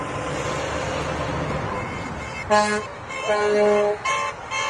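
Highway traffic passing, a steady rush of tyres and engines, then three short horn honks in quick succession a little past halfway, the second and third held a bit longer.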